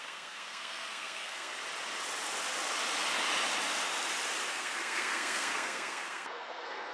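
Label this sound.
ocean waves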